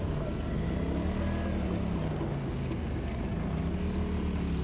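ATV engine running under throttle, its note rising and falling as the revs change.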